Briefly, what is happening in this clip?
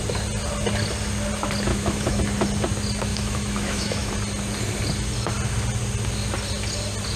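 Steady high-pitched drone of forest insects.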